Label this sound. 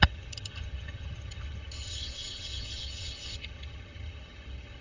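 fly reel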